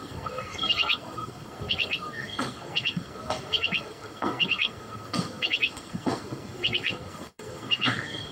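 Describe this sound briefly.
A caged myna chirping over and over.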